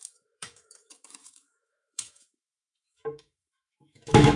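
Scattered light clicks and taps of brittle lime-scale pieces against a porcelain toilet bowl as they are handled, then one loud, short clatter near the end as a loose toilet seat is handled.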